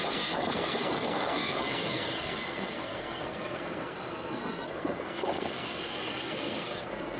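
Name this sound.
fishing reel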